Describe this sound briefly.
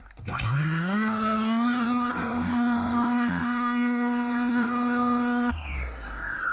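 Electric motor and propeller of a Bixler RC foam plane, heard from on board.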